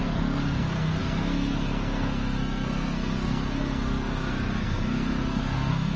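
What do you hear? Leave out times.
Side-by-side UTV engine running steadily at low trail speed, its pitch drifting slightly up and down with small throttle changes.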